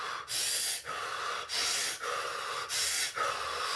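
A man breathing hard and fast through the mouth, quick breaths in and out following each other without a pause, about three full breaths. It imitates the rapid breathing that a cold shower sets off as the body tries to warm itself.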